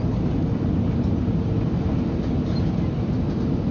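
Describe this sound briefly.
Steady cabin noise inside an Airbus A320-232 on final approach: its IAE V2527 engines and the airflow over the fuselage, an even low rumble with a faint steady hum.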